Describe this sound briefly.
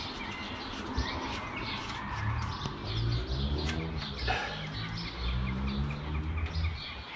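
Small clicks and taps of hand tools working in a car engine bay, a few times, over faint bird chirping.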